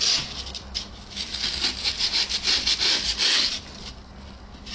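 Utility cutter blade slicing and scraping through a block of polyurethane foam in a series of short scraping strokes, which stop about four seconds in.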